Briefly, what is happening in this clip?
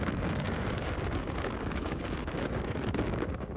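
Wind buffeting the microphone hard.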